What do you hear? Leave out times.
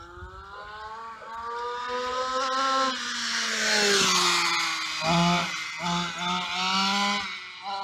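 Modified 30.5cc two-stroke gasoline engine of an HPI Baja radio-controlled buggy on high-speed runs, its buzz rising and falling in pitch with the throttle as it passes.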